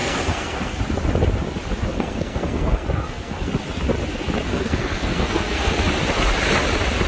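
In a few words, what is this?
ocean surf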